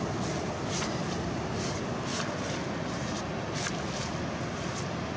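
Steady surf and wind noise on the microphone at the water's edge, with short splashy hisses of water several times.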